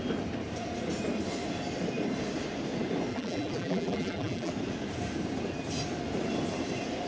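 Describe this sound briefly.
Double-stack intermodal freight train's well cars rolling past at steady speed: a continuous rumble with the clatter of wheels over the rail.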